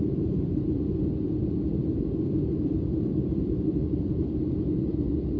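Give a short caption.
Airliner cabin noise during the climb after take-off: a steady low roar of the engines and rushing air. A faint steady high tone sits above it.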